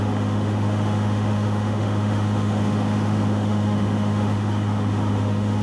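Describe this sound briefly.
Cabin drone of a Cirrus SR22's six-cylinder piston engine and propeller in cruise flight, heard from inside the cockpit.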